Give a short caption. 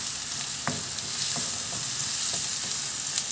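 Chopped onion sizzling gently in oil in a nonstick frying pan, being softened until translucent. A few short knocks and scrapes of a wooden spatula against the pan.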